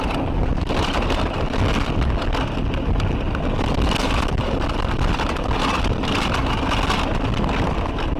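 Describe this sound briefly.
Mountain bike riding fast down a rocky trail, recorded by an action camera on the bike or rider: continuous clattering and rattling of the bike over rough ground, with wind noise on the microphone.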